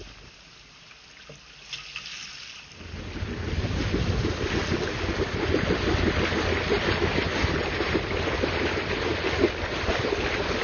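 Wind buffeting the microphone and water rushing past the hull of a sailboat under way, a loud steady rush with a low rumble that starts suddenly about two and a half seconds in after a quiet stretch.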